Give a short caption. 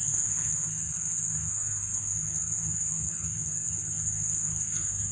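Steady high-pitched insect drone that does not let up, over a low hum, with a few faint scattered clicks.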